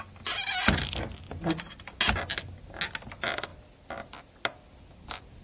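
Swinging saloon doors creaking and knocking as they flap back and forth, with a sharp knock about half a second in. The strokes grow shorter and fainter until only a few light clicks remain near the end, as the doors settle.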